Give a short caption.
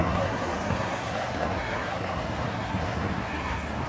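Distant jet engines of a taxiing Boeing 747 freighter running at idle, a steady rumble and hiss, with wind on the microphone.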